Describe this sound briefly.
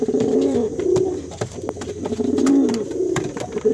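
Male domestic pigeon cooing over and over to call a female, each coo a low rising-and-falling note.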